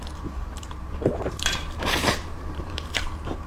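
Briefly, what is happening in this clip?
Close-miked mouth sounds of a person eating a whipped-cream layer cake with a spoon: wet chewing with many scattered short clicks, over a steady low hum.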